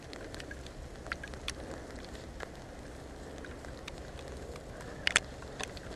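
Mountain bike rolling down a wet, muddy dirt singletrack: a steady rushing noise of tyres on mud with rain, broken by scattered sharp ticks and a louder double click about four and a half seconds in.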